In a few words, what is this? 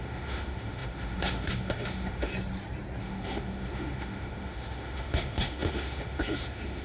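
boxing gloves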